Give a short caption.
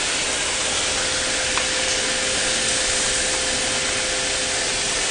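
Nozzle-less overhead mist hose spraying water under pressure to both sides as a fine fog: a steady, even hiss, with a faint steady hum underneath.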